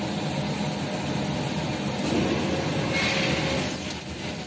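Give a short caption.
Induction hardening rig running steadily while a large steel gear heats to red-hot in the copper coil, with a faint rising whine in the later part.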